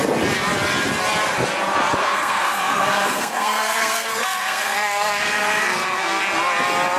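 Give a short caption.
Gearbox racing karts' two-stroke engines running at high revs, several at once, their pitch repeatedly rising and dropping as they accelerate and change gear.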